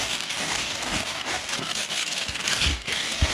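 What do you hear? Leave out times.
Crumpled packing paper rustling and crinkling as it is pulled out of a cardboard box and unwrapped from paper-wrapped glasses.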